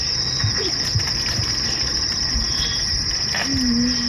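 Insects in the savanna grass giving a continuous, cricket-like high-pitched trill. A couple of soft knocks come about a second in.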